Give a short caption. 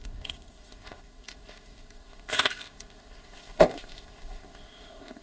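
Fishing gear being handled on a boat deck.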